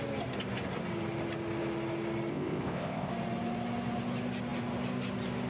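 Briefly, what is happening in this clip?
Randon backhoe loader's diesel engine running steadily under the operator's seat, heard from inside the cab while the machine travels.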